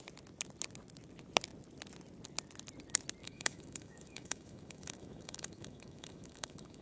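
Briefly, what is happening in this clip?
Log fire crackling in a fireplace.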